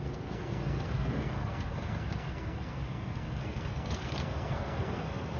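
Steady low rumble of background street noise, with a few light clinks of a metal ladle against a stainless steel mixing bowl about two and four seconds in.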